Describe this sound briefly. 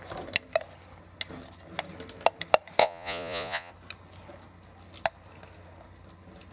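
A spoon stirring in a glass, clinking against its sides in many irregular sharp clinks, over a low steady hum.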